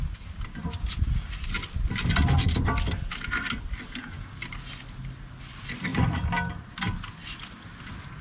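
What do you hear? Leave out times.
Scattered clicks, knocks and low thuds of hand work with a brake caliper piston compression tool as it is fitted to the caliper and wound in by hand, with a few brief squeaks.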